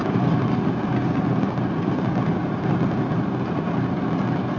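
Steady low background rumble with a few faint light ticks.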